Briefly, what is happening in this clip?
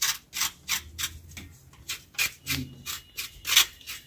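Hands working a dry flour coating onto chicken pieces.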